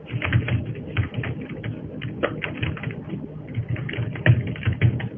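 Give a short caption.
Typing on a computer keyboard.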